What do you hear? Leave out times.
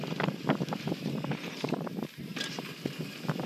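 Rushing wind on the microphone of an action camera carried on a downhill mountain bike descent, mixed with tyres running over a dirt trail and the bike rattling over bumps. The noise drops out briefly several times.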